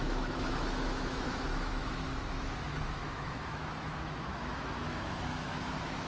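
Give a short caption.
Tractor-trailers passing on a highway: diesel engine drone and tyre noise.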